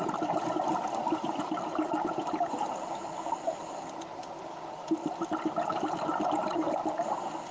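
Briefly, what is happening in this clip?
Scuba diver breathing underwater through a regulator: bursts of exhaled bubbles.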